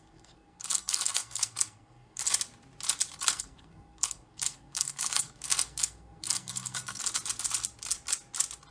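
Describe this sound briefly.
Xiaomi Giiker i3 smart cube turned fast in a speedsolve.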